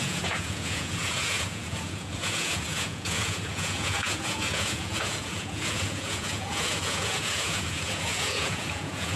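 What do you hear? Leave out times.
Large clear plastic bag crinkling and rustling in irregular bursts as a Christmas tree with tinsel garland is pushed and packed into it.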